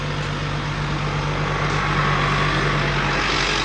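Vehicle engine idling steadily, its pitch dropping slightly about three and a half seconds in.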